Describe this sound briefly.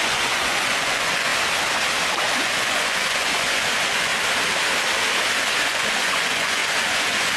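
Steady rushing noise of water in a swimming pool, even and unbroken.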